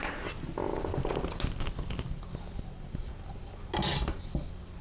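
Handling noise of a tablet being picked up and held: small clicks and taps, a short buzzy rattle, and one louder knock about four seconds in.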